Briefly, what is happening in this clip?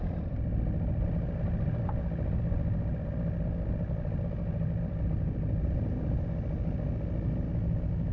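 Outboard motor of a small fishing boat running steadily at low speed: an even engine drone with no change in pitch.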